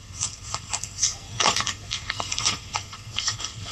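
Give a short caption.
A quick run of small, light clicks and rustles from handling diamond painting supplies.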